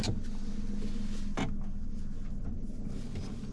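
A few light handling clicks as an insulated white electrical wire is positioned, then a single sharp snip near the end as hand wire cutters cut through it, over a steady low hum.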